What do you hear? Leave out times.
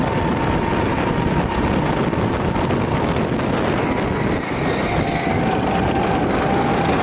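Go-kart running at speed, heard from on board: a steady rush of motor and wind noise with a whine that repeatedly rises and falls as the kart speeds up and slows.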